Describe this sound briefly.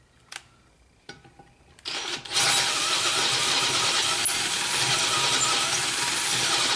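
Power drill boring out a damaged bolt hole in an aluminum intake manifold, clearing it for a 5/16-18 thread repair insert. First comes a string of short trigger bursts.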